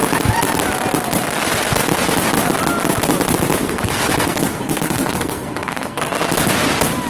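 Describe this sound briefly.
Fireworks display: aerial shells bursting in a dense, near-continuous run of bangs and crackling.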